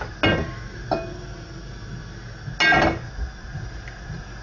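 Wooden spoon knocking and scraping against a nonstick frying pan while spreading oil around it: three short knocks with a brief ring from the pan, the loudest about three seconds in.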